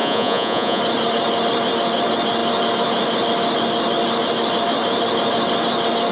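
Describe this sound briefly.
Milling machine running a cutter down into a cast iron cylinder head's valve guide boss: a steady whine of several held tones over the rasp of the cut.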